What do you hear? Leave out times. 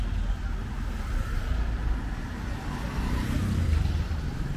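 Road traffic: vehicle engines running past with a steady low rumble.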